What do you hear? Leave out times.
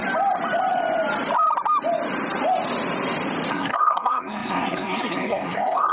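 Zebra doves (perkutut) cooing.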